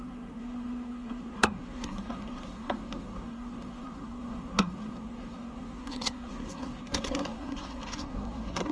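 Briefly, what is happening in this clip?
Inside the enclosed cockpit of the KillaJoule electric streamliner motorcycle: the rumble of rolling on the salt fades as it slows to a stop, leaving a steady electric hum with scattered sharp clicks.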